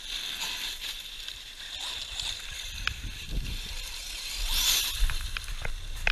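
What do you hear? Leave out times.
ARRMA Siren 6s BLX brushless 1/10 RC truck driving over loose gravel.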